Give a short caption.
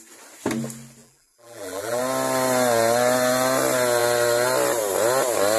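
Two-stroke chainsaw cutting through a palm trunk, its engine pitch rising and dipping as the chain bites and frees.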